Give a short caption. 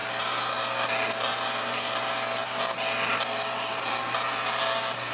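High-voltage arcs from a large Tesla coil striking a man's metal mesh Faraday suit.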